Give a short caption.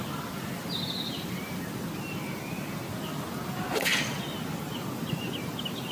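A 4 iron striking a golf ball off the grass.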